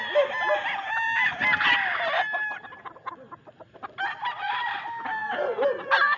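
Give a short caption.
Several gamecocks crowing, their calls overlapping.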